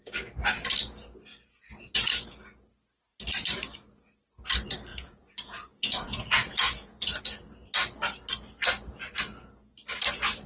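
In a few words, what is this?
hand tools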